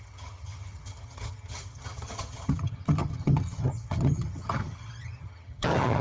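Running footsteps knocking on wooden boards, uneven and getting louder. They break off just before a sudden loud thud about five and a half seconds in.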